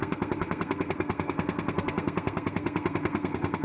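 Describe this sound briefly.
Motor boat's engine running with a fast, even chugging.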